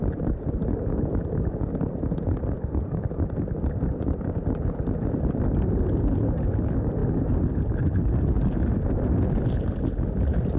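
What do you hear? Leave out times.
LEGO model train of an EMD E8 locomotive running on plastic LEGO track, heard close up: a steady rumble of the motor and wheels with a constant patter of clicks.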